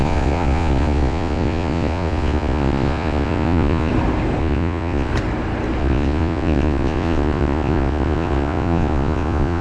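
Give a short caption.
Busy road traffic: a continuous rumble of passing cars and buses and road noise.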